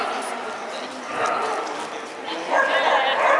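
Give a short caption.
A dog barking and yipping in repeated high-pitched calls while it runs an agility course.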